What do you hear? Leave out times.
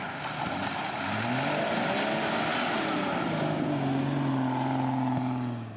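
Nissan Patrol 4x4 engine working hard through deep mud, its revs wavering up and down under load.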